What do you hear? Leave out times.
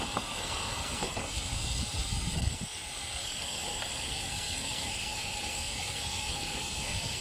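Wind rushing over the camera microphone and the tyres of a road bike rolling on a concrete street, a steady rumble and hiss with a few faint clicks.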